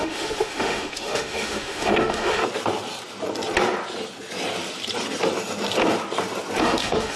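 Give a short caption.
Sewer inspection camera's push cable being fed by hand down a drain line.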